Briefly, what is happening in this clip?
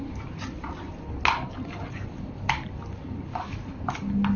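Wet squishing and sharp clicks of hands rubbing chopped garlic and seasoning into a raw split fish.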